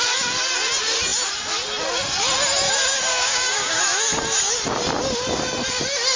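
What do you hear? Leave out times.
Several radio-controlled off-road buggies racing, their small motors revving up and easing off over and over, so that several overlapping high pitches keep rising and falling.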